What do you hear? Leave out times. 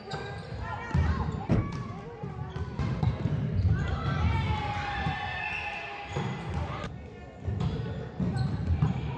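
Volleyball rally in an echoing gym: sharp slaps of the ball being passed, set and hit, with players shouting calls to each other.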